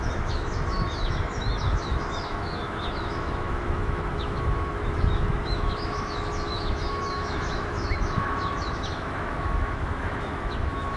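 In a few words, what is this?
bird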